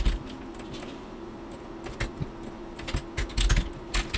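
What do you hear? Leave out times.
Typing on a computer keyboard.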